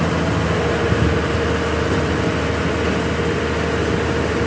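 A machine running steadily: a low mechanical hum with a steady whine that sets in about a second in.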